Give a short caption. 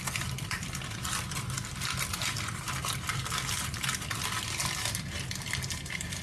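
Brown origami paper crinkling and rustling in quick, irregular small clicks as hands fold and press a heavily pleated model, over a low steady hum.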